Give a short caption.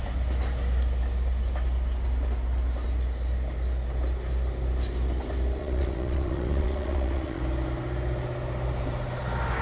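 Diesel locomotives passing at close range under power, their engines running with a heavy low rumble.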